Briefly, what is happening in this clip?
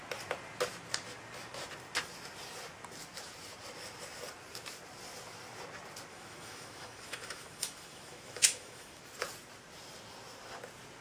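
A sheet of paper being folded and creased by hand on a tabletop.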